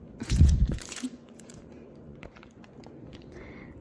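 Plastic sleeve of spice-jar labels crinkling as it is handled, with a handling bump about half a second in. Faint scattered clicks and rustles follow.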